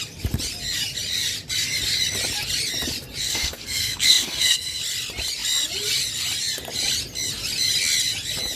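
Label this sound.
parakeet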